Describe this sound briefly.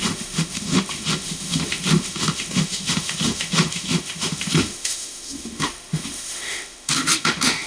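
Phillips screwdriver backing out the processor heatsink screws on a Dell Optiplex 3040 Micro: a steady run of small scraping clicks and ticks, with a few louder clicks now and then.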